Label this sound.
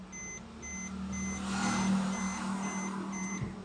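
car warning chime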